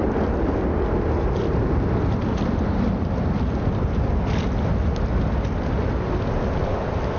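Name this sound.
jet engine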